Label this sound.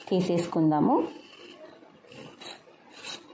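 knife scraping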